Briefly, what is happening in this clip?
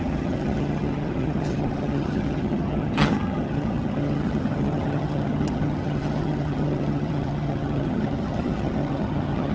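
Diesel engines of the Adler-Express catamaran ferry running as it pulls away from the pier.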